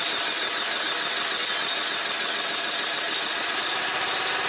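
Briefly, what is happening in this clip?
13 hp Honda GX390 single-cylinder four-stroke engine being pull-started.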